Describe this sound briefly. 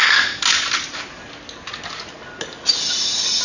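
A few short knocks and brief hisses.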